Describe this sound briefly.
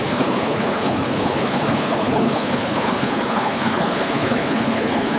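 PP/PE film and woven-bag crushing and washing line running.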